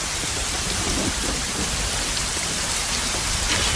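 Heavy rain falling steadily in a film's storm scene, a dense, even hiss with a low rumble underneath.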